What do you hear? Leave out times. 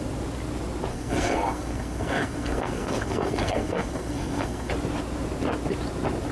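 Close-miked chewing of a mouthful of fermented skate (hongeo) with boiled pork and kimchi: many small wet clicks and crunches from the mouth.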